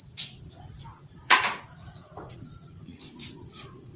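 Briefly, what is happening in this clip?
Hand-peeling garlic and shallots: scattered sharp clicks and taps as cloves and skins are handled and dropped, about six of them louder than the rest. Under them run a steady high whine and a low hum.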